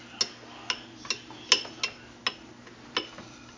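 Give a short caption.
A dozen or more sharp, irregularly spaced clicks and taps of hand work on the lathe tailstock and its offset adjusting screws, over a low steady hum.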